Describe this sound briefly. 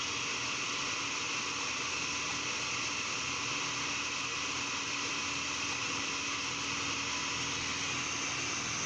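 Food processor motor running steadily at speed, its blade grinding raw chicken breast with carrot, onion and seasoning into a paste.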